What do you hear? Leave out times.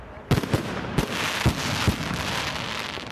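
Aerial fireworks bursting overhead.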